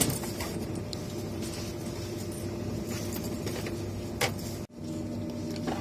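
Cabin noise inside a moving TGV Réseau high-speed train: a steady low rumble with a few sharp clicks and knocks. About four and a half seconds in, the sound cuts off abruptly and a steady hum follows, with a few light clicks from a first-class seat's recline lever.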